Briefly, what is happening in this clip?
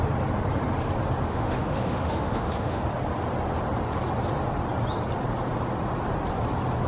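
Outdoor background noise: a steady low rumble.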